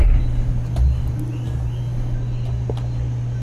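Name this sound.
keyboard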